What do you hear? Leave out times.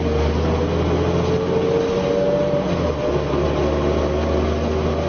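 Diesel city transit bus running under way.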